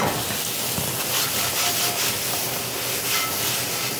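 A cast-iron skillet used as a press knocks with a short metallic clank as it is gripped on the stove. It then scrapes and shifts against the pan beneath, over a low sizzle of oyster mushroom steaks searing without oil.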